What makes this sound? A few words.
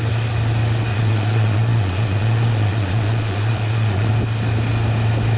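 motorboat engine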